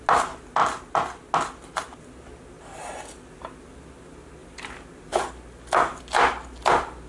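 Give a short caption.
Kitchen knife chopping vegetables on a wooden cutting board.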